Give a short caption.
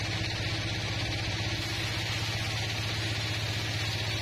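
Large band sawmill running steadily with a low, even hum, its band blade sawing lengthwise through a log.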